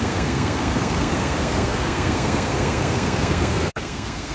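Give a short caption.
Waterfalls and river cascades in full flood after rain: a steady, heavy rush of water.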